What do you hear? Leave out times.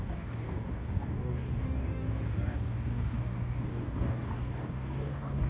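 City street traffic at an intersection.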